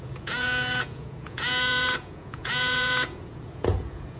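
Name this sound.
electric motor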